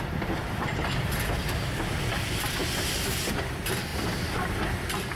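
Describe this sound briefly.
LMS 8F 2-8-0 steam locomotive moving slowly through the yard, with a run of metallic clanks and knocks over a steady hiss of steam.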